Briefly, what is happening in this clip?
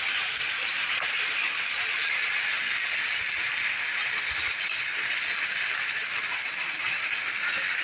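Ribs and vegetables sizzling steadily in a frying pan.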